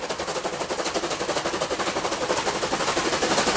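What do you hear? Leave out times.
Steam locomotive working hard as it approaches.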